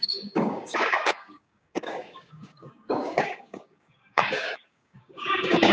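Short, forceful bursts of breath, like coughs or hard exhalations, about once a second from people exercising hard, heard through a video call's audio. A longer, louder burst comes near the end.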